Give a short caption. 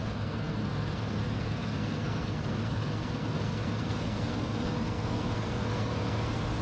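Heavy diesel engine of a farm machine running steadily under load, with a strong low hum.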